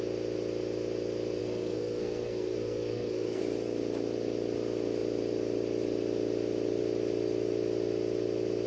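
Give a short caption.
Steady motor hum of lampworking studio equipment.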